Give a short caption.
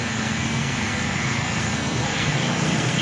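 Two short animal calls.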